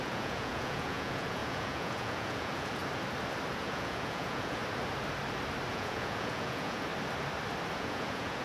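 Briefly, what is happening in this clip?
Heavy rain falling steadily, a dense, even hiss that holds without a break.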